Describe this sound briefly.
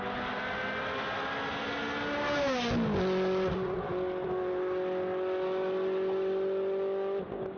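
Ferrari 360 Challenge Stradale V8 engines accelerating hard through the gears. The pitch climbs and drops abruptly again and again at the upshifts, with sharp cracks at several of the shifts.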